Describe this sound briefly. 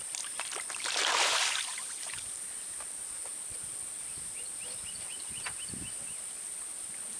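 Water splashing as catfish feed at the surface of a pond.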